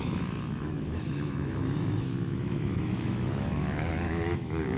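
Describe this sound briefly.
Several pit bikes' small single-cylinder engines racing around a dirt motocross track, revving up and falling back in pitch over and over as the riders accelerate and ease off, the sound of the engines overlapping.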